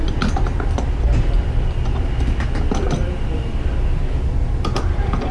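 Scattered light clicks and taps of small metal parts as body screws and washers are fitted and hand-tightened into a BelGAS P300 gas pressure regulator, with a nut driver set on a screw near the end.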